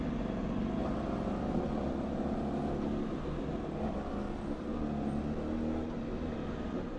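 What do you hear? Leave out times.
Yamaha YZF-R6 inline-four engine running steadily at low speed in traffic, with rushing wind.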